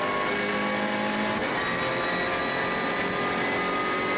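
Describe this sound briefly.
MINI Challenge race car's engine under full throttle, heard from inside the stripped cockpit.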